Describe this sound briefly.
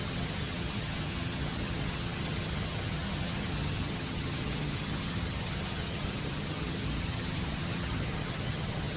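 Steady static hiss over a low, steady electrical hum: the background noise of an open broadcast audio feed.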